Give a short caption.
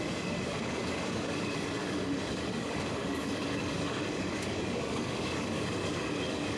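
Indian Railways passenger coaches rolling past, a steady, loud rumble of steel wheels running on the rails.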